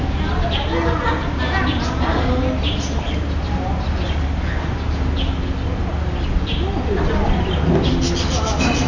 Aly., Ln., Wuhua St., Sanchong Dist. - Traditional old community
Traditional old community, Many older people in the chat, Birds singing, Traffic Sound
Rode NT4+Zoom H4n